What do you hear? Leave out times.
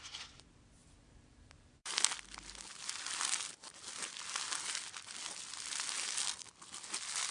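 Bead-filled crunchy slime being squeezed and kneaded by hand, giving dense crackling and crunching in repeated squeezes with short pauses between them.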